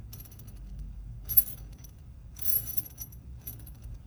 Sound effects > Objects / House appliances
Rolling large, rusty nails, individually on a cold floor. Recorded with Zoom H2.